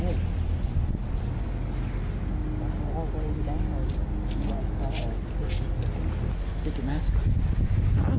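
Wind buffeting the microphone, a steady low rumble, with a few light clicks in the middle.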